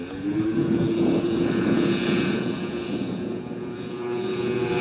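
Engines of a twin-engine giant-scale radio-controlled Grumman S-2 Tracker model running as it taxis, a steady propeller drone whose pitch rises a little about half a second in and then holds.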